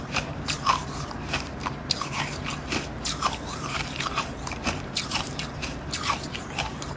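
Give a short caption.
Crumbly 'buckwheat' ice being bitten and chewed close to the microphone.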